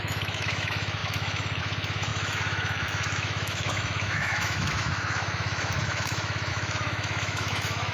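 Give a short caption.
Water trickling, gurgling and splashing as a crowded mass of small fish fry churns the surface in a netted pen, over a steady low mechanical hum.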